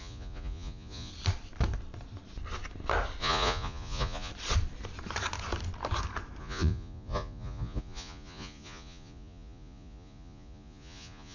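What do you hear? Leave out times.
Handling of a cardboard screen-protector box and its clear plastic tray: sharp clicks and taps.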